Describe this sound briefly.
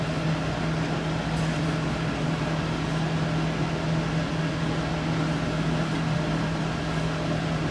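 Steady mechanical hum with one low droning tone, like a small fan motor running.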